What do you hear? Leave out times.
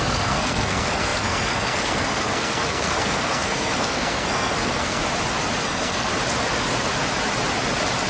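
Heavy rain pouring steadily onto grass, trees and a tiled patio, an even hiss.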